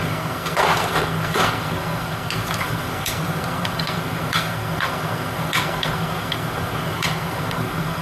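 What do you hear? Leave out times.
Irregular clicks and taps of plastic and metal as a Dell Inspiron 1100 laptop's hard drive bay is opened and the drive is slid out.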